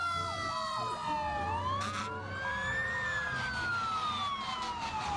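Fire engine sirens sounding together from a procession of fire trucks. One siren's pitch sinks slowly while another wails, rising and falling about twice, with a short hissing blast about one and a half seconds in.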